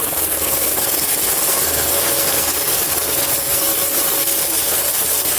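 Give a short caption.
Handheld fiber laser welder running a weld bead on stainless steel plate.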